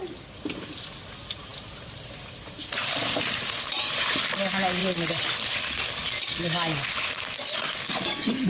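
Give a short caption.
Oil sizzling in a metal wok over a wood fire as food fries, with a metal spatula stirring in the pan. The sizzle swells and fades in long stretches.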